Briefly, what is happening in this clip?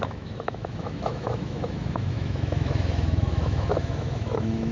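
Outdoor ambience.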